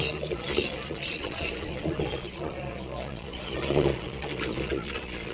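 A coxed quad scull under way with its bow pair rowing, heard from the cox's seat: water noise along the hull with scattered short clicks, and louder surges at the start and about four seconds in.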